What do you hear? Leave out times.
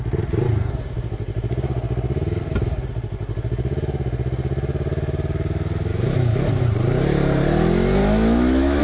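Yamaha sport motorcycle's engine heard from the rider's seat, running at low speed.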